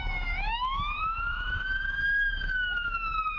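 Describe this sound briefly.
Scania G420 fire engine's siren sounding a wail.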